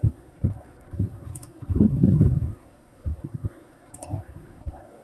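Scattered sharp clicks and low thumps close to the microphone, like a computer mouse being clicked and moved on a desk. A longer, louder low rustle about two seconds in.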